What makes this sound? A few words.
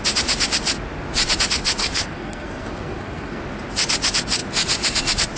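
spray paint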